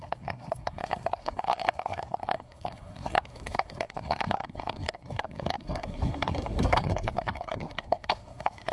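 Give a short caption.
An action camera strapped to a moving dog knocks and rattles rapidly in its mount, while gusts of wind rumble on the microphone.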